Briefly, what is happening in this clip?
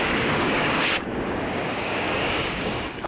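Estes E12-4 model rocket motor igniting with a sudden loud rushing roar, heard through a camera riding on the rocket, with rushing air as it climbs.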